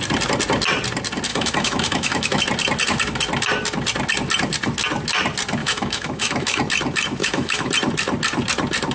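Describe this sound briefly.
Hand ratchet with a 14 mm socket clicking in rapid strokes as it runs an alternator mounting bolt in until snug.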